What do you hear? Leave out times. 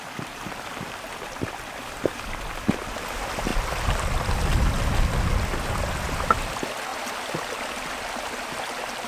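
Mountain beck running over rocks.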